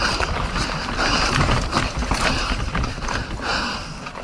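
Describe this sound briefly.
Mountain bike rattling and knocking over rough trail ground: a steady rumble with many irregular clicks and knocks.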